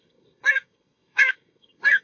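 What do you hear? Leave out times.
Pied avocet calling.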